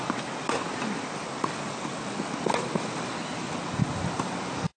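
Tennis ball struck by rackets and bouncing during a rally: sharp pops roughly a second apart, two in quick succession near the middle, over a faint outdoor background. The sound cuts out completely near the end.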